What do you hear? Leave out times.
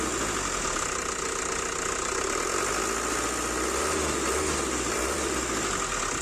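Diesel truck engine running with an inline injection pump, mostly at a steady idle.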